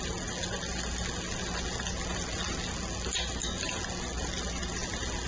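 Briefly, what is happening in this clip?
Electric stand mixer running steadily at low speed as it beats whipped cream.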